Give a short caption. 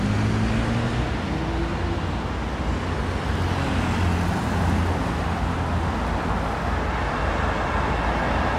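Road traffic at a city junction: cars and vans running and passing steadily.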